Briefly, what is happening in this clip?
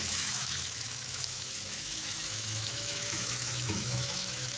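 Marinated chicken pieces frying in hot oil in a nonstick pan, sizzling steadily as they are stirred with a silicone spatula.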